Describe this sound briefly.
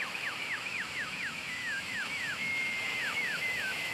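Sea surf breaking and washing over a pebble beach, a steady rush of waves.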